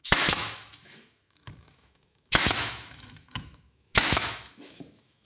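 Brad nailer firing three times, driving nails through wood molding into the bookcase base: each shot is a sharp crack that trails off over about half a second, with lighter knocks between shots.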